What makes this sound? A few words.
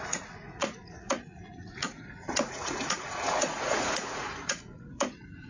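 knife chopping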